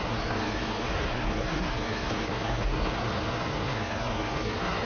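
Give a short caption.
Heavy rain pouring steadily, a dense even hiss with a low rumble beneath it.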